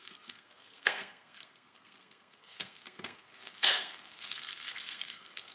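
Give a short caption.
Kitchen knife cutting through a hard-frozen slab of strawberry-chocolate Greek yogurt bark.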